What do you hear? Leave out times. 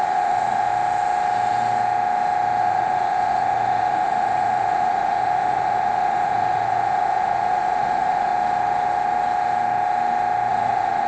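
Electric pressure washer running steadily with a high-pitched, unchanging whine.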